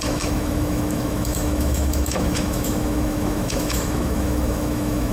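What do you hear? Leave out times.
Irregular, scattered clicks of a computer mouse and keyboard keys while drafting in AutoCAD, over a faint steady hum.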